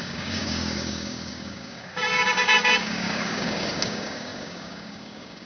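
Road traffic with a vehicle engine running and a vehicle horn honking once, about one and a half seconds in, for just under a second.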